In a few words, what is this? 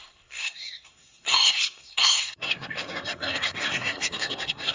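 duck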